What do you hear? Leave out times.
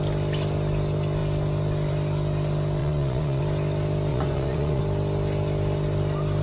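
A steady electric machine hum, like a running pump or blower, over trickling, pouring water.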